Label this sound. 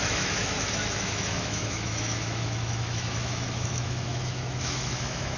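bus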